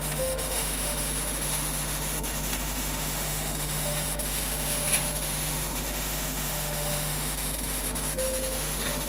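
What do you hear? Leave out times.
Steady low electrical mains hum with a thin high whine, with faint small clicks of hands handling craft materials.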